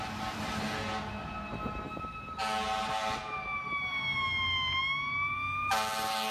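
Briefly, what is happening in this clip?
FDNY fire apparatus sirens wailing, their pitch sweeping down and up.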